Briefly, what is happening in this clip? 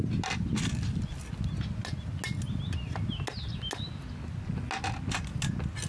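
Meat cleaver chopping on a round wooden cutting board: sharp knocks in irregular runs, sometimes several quick strokes close together, with short pauses between runs.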